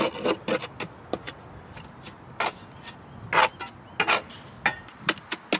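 Wooden stick scraping a gritty, sandy clay mix across a stone slab and into the gaps between stones. It makes a string of short rasping scrapes, the loudest at the very start and a cluster near the middle, with light taps of the stick against stone in between.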